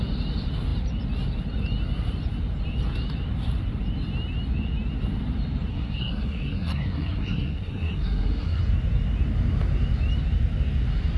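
Outdoor field ambience: a steady low rumble that swells near the end, under a continuous chorus of short, high, rising peeps repeating several times a second.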